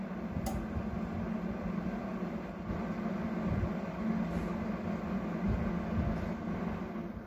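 Heat-lamp countertop oven running, its fan blowing with a steady hum. Near the end the fan dies away and the oven beeps to signal that the cooking cycle has finished.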